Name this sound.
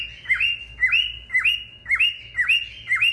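cockatiel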